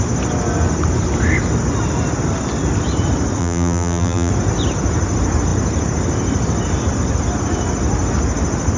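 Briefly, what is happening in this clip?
Insects trilling in a steady, high, pulsing drone over a low steady rumble, with a few short high chirps scattered through.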